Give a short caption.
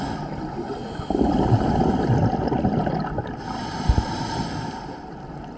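Underwater sound picked up through a camera housing: a scuba diver's regulator breathing.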